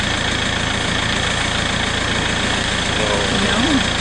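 Steady low rumble with a haze of hiss, unchanging throughout.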